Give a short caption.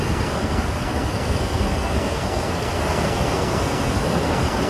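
Steady rushing of sea surf and wind, with a low rumble of wind buffeting the microphone.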